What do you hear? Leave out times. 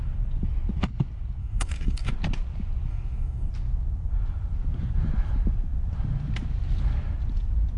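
Wind rumbling on an outdoor action-camera microphone, with scattered sharp clicks and snaps throughout.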